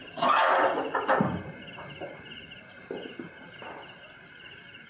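Crickets chirping in a steady, fast pulsing trill. About half a second in, a loud rustling noise lasts about a second.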